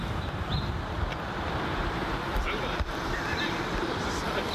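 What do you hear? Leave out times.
City street traffic.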